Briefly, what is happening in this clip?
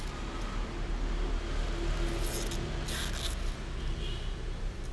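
Steady low background rumble.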